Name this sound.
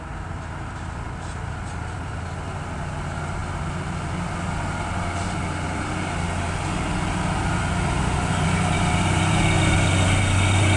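truck engine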